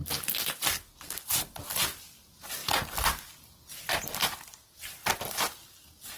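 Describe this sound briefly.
A thick, clay-mixed cookie-dough slime being squeezed, stretched and poked by hand, giving irregular crackly pops and squishes with short pauses between them.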